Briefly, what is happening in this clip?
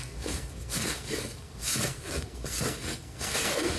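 Hands squeezing and kneading slime.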